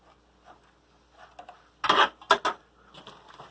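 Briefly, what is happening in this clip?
Hands working computer cables and plastic connectors.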